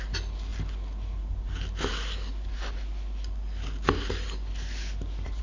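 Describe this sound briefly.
Leaf gelatine being broken up by hand into a glass bowl.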